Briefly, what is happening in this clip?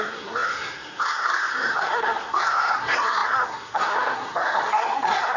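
A dog giving a run of high-pitched whines and yips, one after another, each cry starting abruptly.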